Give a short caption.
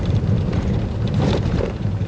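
Road noise inside a moving car: a steady low rumble of tyres on a rough country road.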